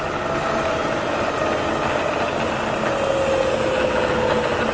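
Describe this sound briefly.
Variable-speed Bridgeport milling machine head running with its motor and spindle whine.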